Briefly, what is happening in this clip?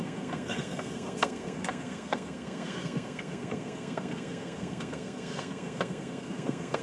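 Vehicle driving slowly through a muddy, rutted dirt road, heard from inside the cab: a steady engine and tyre drone with scattered sharp clicks and knocks.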